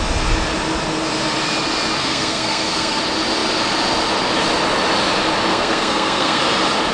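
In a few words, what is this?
jet airliner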